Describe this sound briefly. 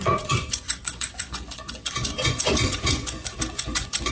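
Egg being beaten in a small glass bowl with a metal fork: faint, rapid clicking of the tines against the glass, with a few heavier knocks.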